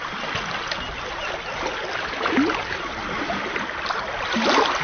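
Water trickling and lapping around a wooden punt as it is poled away from a jetty, with two brief louder sounds about two and a half and four and a half seconds in.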